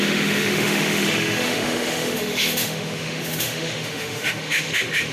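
A small electric motor running with a steady hum, with a few sharp clicks about halfway and a quick cluster of clicks near the end.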